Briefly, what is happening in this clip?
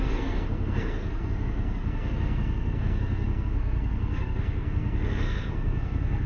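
Motorcycle engine running under a steady low rumble of wind on the microphone while riding through city traffic, with a few short louder gusts now and then.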